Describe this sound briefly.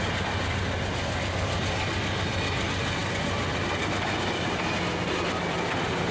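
Amtrak P42 diesel locomotive and its stainless-steel passenger cars rolling close past on the rails: a loud, steady rumble of wheels on track with rapid clicking over the rail joints.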